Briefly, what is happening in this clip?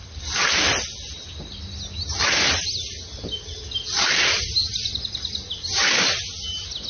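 Scythe with an 85 cm Falci 100 blade cutting through tall grass.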